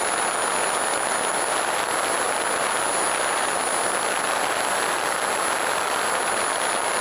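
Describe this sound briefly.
Small electric RC plane in steady cruise, heard from its onboard camera: a constant rush of propeller and wind noise. A thin high whine holds steady above it throughout.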